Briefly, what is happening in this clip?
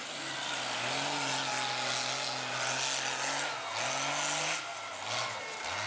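Lifted off-road trucks' engines running hard across a dirt course, the engine note climbing and dropping back several times as the throttle is worked, over a steady roar.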